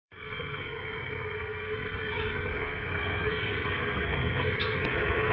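Steady background noise with a low hum. It starts after a brief silence and slowly grows louder.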